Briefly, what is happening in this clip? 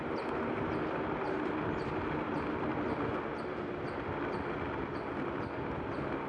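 Inline skate wheels rolling on asphalt close to the microphone: a steady rolling noise with a low hum, swelling slightly as the skater pushes.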